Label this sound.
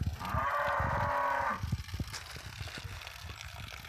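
cattle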